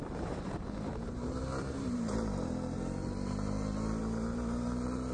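Honda CB125R's single-cylinder engine accelerating, revs climbing, dropping sharply with an upshift about two seconds in, then climbing again.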